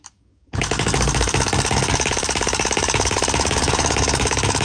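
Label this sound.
model engine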